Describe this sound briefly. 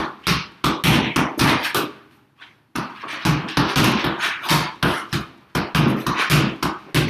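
A soccer ball bounced back and forth between a person's head and a wall in consecutive headers.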